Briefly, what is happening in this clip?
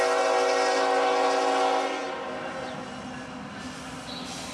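Diesel locomotive horn on a CSX coal train, blown as a chord of several notes.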